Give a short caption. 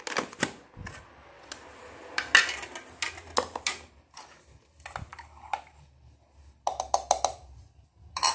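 Plastic parts of a mini food chopper and kitchen containers being handled: scattered clicks, knocks and clatters as the lid, blade and bowl are taken apart and set down on a stone countertop.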